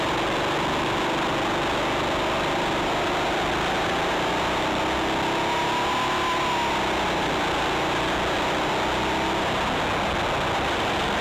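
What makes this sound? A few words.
go-kart engine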